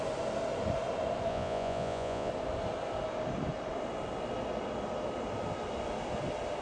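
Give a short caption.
Turbofan engines of a Bombardier Global business jet running as it taxis: a steady whine over a rushing hum.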